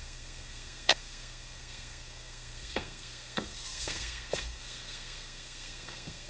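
A few light clicks and taps from hands working at a baking tray of cookie dough, the sharpest about half a second in, over a steady low hum.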